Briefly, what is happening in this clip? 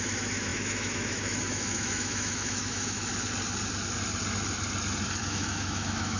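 Massey Ferguson 240 tractor's three-cylinder diesel engine running steadily under load as it drives a wheat threshing machine.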